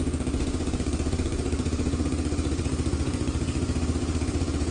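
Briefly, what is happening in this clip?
Honda ATC 350X three-wheeler's single-cylinder four-stroke engine idling steadily, running on a freshly fitted reconditioned Keihin carburetor.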